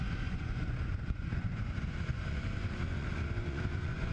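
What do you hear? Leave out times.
KTM adventure motorcycle's V-twin engine running at road speed under heavy wind buffeting on the microphone.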